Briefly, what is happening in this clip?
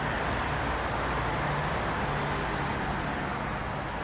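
Rainy city street ambience.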